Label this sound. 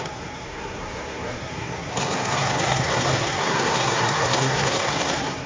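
sewing machine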